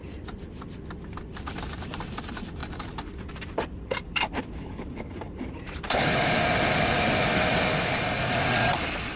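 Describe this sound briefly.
Wood lathe spinning a small cherry workpiece. The first part holds only small handling clicks.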